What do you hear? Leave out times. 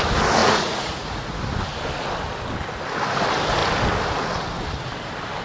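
Outbound 44 sailboat's hull driving through rough seas.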